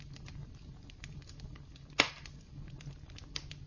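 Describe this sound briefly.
Wood campfire crackling: a steady low rumble of burning under constant small snaps and pops, with three louder pops spread through.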